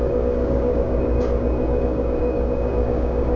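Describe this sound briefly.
Cabin of a 105 series electric commuter train standing at a station: a steady hum of the idling electrical equipment with a few faint clicks, no traction motor or wheel noise.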